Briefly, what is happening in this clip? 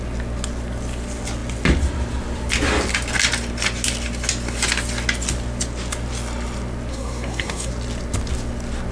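Trading card packs and cards being handled: a few sharp taps and clicks.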